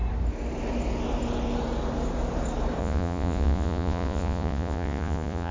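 City street traffic: car engines running in slow, congested traffic, a steady low rumble with a faint engine hum.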